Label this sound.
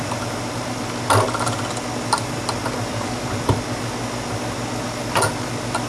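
hand handling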